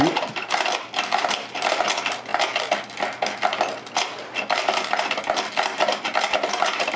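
Hungry Hippos plastic board game in play: hippo levers pressed over and over, giving a fast, continuous plastic clacking and clattering as the jaws snap and the balls rattle on the board.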